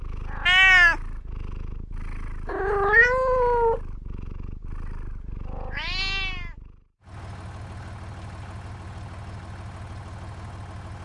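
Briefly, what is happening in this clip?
Domestic cat meowing.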